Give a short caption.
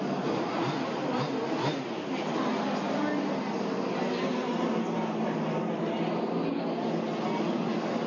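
Many large-scale RC cars' small two-stroke petrol engines running together as a continuous loud drone, with voices mixed in.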